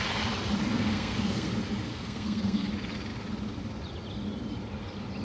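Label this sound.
turboprop airliner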